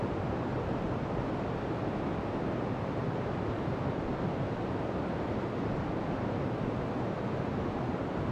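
Steady rush of water pouring over rocks in a small creek cascade.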